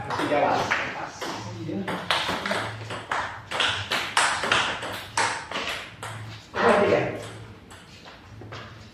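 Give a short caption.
Table tennis rallies: a ping-pong ball clicking off rubber paddles and bouncing on the table in quick exchanges, with short pauses between points.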